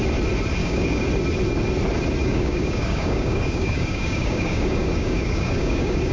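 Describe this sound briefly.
Steady wind and road noise on a GoPro Hero 9's built-in microphone while riding a bicycle, heaviest in the low end and without pause.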